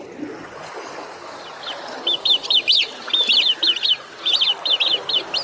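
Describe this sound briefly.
Great crested grebe chicks piping.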